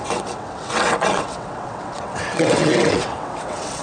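Two short scrapes on OSB deck sheathing, about a second in and a little past halfway, as a metal spirit level is slid off the board and a line is marked on it.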